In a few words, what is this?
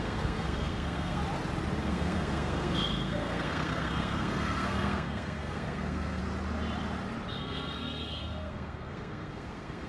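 train horn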